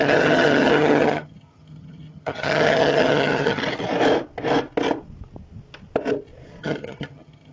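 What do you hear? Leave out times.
Big metal spoon scraping thick frost off the inside wall of a freezer: long drawn-out scrapes.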